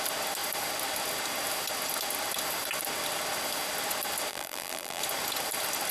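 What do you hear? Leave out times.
Underwater ambience recorded with the camera submerged over a reef.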